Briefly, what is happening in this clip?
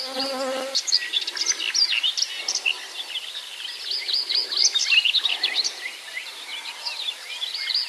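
Many songbirds singing and calling over one another: rapid chirps, trills and whistles, with a faint thin whine of mosquitoes.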